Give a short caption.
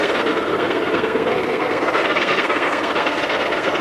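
Three-cylinder LMS Royal Scot class steam locomotive 46115 'Scots Guardsman' working a train under steam. Its exhaust and running noise grow steadily louder as it approaches.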